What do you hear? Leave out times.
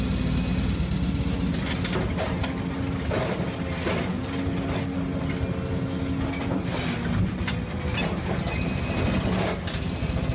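Excavator-mounted hydraulic vibro ripper vibrating against rock: a loud, steady, rapid hammering hum over the excavator's engine.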